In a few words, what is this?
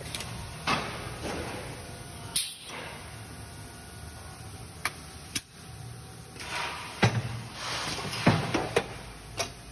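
machinery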